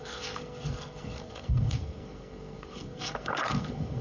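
Paperback book being handled and its pages turned: soft paper rustles, a dull thump with a click a little under two seconds in, then a louder papery swish of pages turning near the end.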